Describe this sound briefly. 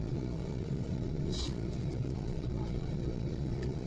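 Jeep Grand Cherokee's 5.7-litre V8 idling, a steady low rumble heard from inside the cabin.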